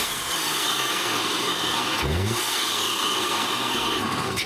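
Audi A3's turbocharged TFSI engine, freshly flashed with a stage 2 tune, revved in short blips about two and a half seconds apart, each a quick rising rev, over a steady hiss.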